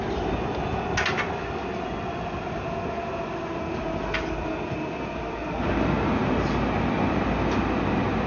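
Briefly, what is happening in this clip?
A WMATA Metro Breda rehab railcar running through a tunnel, heard from inside the car: a steady rumble of wheels and running gear.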